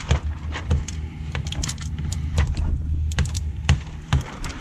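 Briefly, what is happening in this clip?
Irregular light clicks and taps from hands working with tools and window tint film.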